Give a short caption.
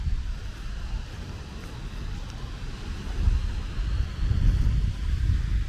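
Outdoor park ambience.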